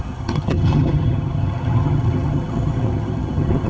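Aerial firework shell bursting: one sharp, loud bang under a second in, after a couple of faint cracks, followed by a low rumble that lingers.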